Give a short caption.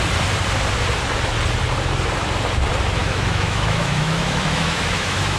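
A car driving through floodwater on the road, its tyres swishing and spraying through the standing water over the low hum of its engine.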